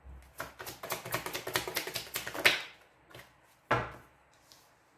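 A deck of tarot cards shuffled in the hands: a quick run of card flicks for about two seconds, then a single card laid down on the table about three and a half seconds in.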